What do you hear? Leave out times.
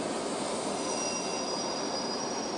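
Freight train wagons rolling past on the rails: a steady rumble of wheels on track.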